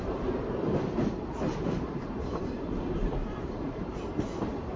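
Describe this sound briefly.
Sagano Romantic Train's carriages running along the track, heard from on board: a steady rumble with wheels clicking irregularly over the rails.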